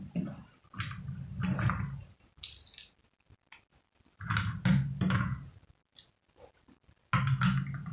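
Plastic Lego pieces being handled and pressed onto a model helicopter: several short bursts of clicking and rustling with quiet gaps between.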